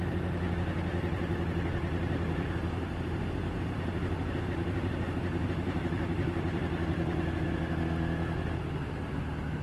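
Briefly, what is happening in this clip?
Motorcycle engine running steadily at road speed, heard from the rider's seat, under constant wind and road noise.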